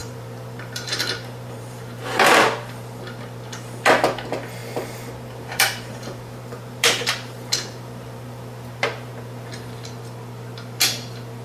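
Small metal screws clicking and clattering against the steel top panel of a PC case and the radiator as they are fitted to mount a liquid-cooling radiator: about eight separate sharp clicks at uneven intervals, the loudest about two seconds in, over a low steady hum.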